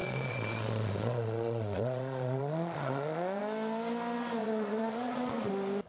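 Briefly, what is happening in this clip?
Rally cars' engines revving hard and changing gear one car after another, with the revs rising and dropping again and again and abrupt changes where one car gives way to the next. Early on it is a Lamborghini Huracán Performante's V10.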